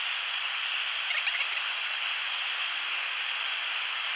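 Bernzomatic TS8000 hand torch burning with a steady loud hiss of the flame as it heats the end of a steel file.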